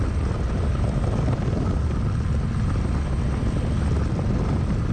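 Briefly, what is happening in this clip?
Single-seat turbine-powered experimental helicopter (Eagle R&D design) in flight, heard from inside its cockpit: a steady heavy rotor and engine drone with a thin steady high whine over it.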